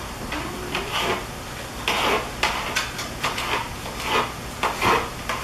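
Kitchen knife chopping green bell pepper on a cutting board, in uneven strokes about two a second.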